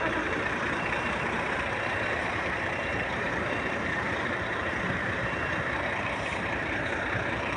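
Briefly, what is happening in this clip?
Sany tractor-head truck running.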